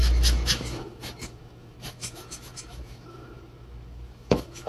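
Gloved hands handling a hand-squeezed air blower and a blending-solution squeeze bottle over an alcohol-ink tile: a low rush of air with quick scratchy ticks in the first second, then faint irregular scratching and rubbing, and one sharp click about four and a half seconds in.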